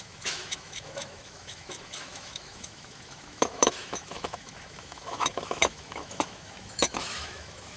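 Metal hand tools clinking and clicking against a moulded plastic tool case as an adjustable wrench and other tools are handled and set into their slots: scattered sharp clicks in small clusters, the loudest single click near the end.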